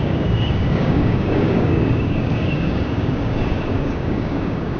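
Steady low rumble of motor engines, with no single sharp event.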